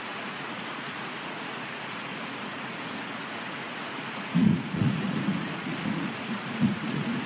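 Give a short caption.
Steady rain falling.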